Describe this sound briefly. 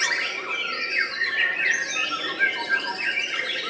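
White-rumped shamas (murai batu) singing in their cages: a dense, unbroken stream of overlapping whistles, trills and chatter.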